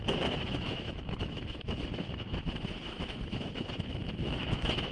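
Strong wind buffeting the microphone: a loud, fluctuating rumble with a steady high-pitched whine running through it.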